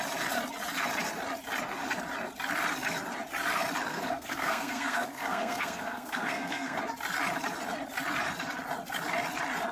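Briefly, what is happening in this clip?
A buffalo being milked by hand.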